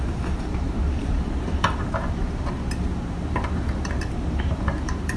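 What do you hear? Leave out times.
Metal spoon and fork clinking and scraping against the bowl as the last curry noodles and broth are gathered up.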